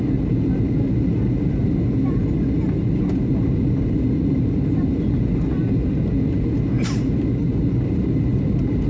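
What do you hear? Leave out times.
Steady low drone of a Boeing 737 airliner in flight, engine and airflow noise heard inside the cabin.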